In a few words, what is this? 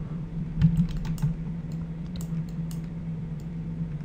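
computer mouse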